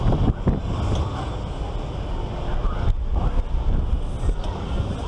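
Heavy wind buffeting the microphone of a camera mounted on a swinging pirate-ship ride as the boat swings through its arc, easing a little midway and building again.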